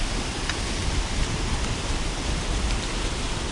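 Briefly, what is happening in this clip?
Steady rush of fast, churning, foaming water, with wind buffeting the microphone.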